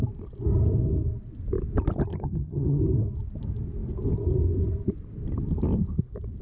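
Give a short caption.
Underwater sound picked up by a submerged camera: muffled rushing and gurgling water that comes in surges, with scattered sharp clicks.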